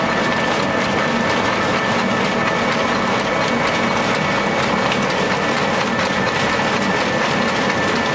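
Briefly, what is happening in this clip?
A sawdust pellet production line running: a steady machine whine in several pitches over a continuous rattle of freshly pressed wood pellets pouring and shaking on a vibrating screen.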